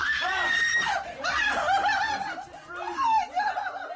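A woman screaming with delight and laughing, high-pitched, with other voices laughing over her.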